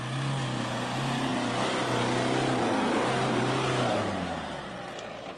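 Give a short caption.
Mahindra Scorpio SUV engine pulling hard up a steep dirt hill track, heard from inside the cabin, with a steady noise of tyres and body over the rough ground.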